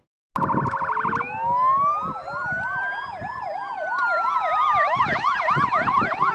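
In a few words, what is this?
fire engine siren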